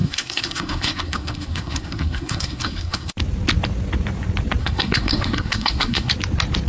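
Kittens suckling milk from small feeding bottles: rapid, irregular wet smacking clicks, broken once about halfway through and by a short silence near the end.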